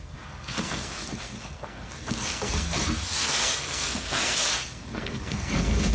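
Rustling, sliding and rubbing of craft tools being rummaged and handled, as a plastic envelope punch board is brought out. The noise comes in a few louder bursts around the middle, with a low bump near the end.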